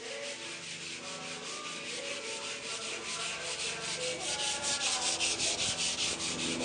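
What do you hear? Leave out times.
Sandpaper rubbed by hand over wall filler on a rendered wall.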